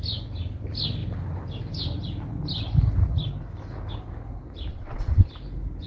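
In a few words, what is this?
bird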